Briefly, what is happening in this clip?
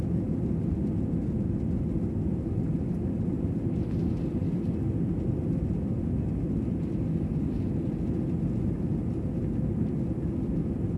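Airbus A320-200's jet engines heard from inside the cabin, spooling up to take-off power.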